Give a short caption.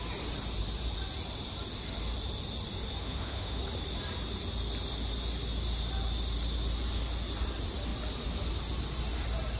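A steady, high-pitched drone of insects, over a low rumble.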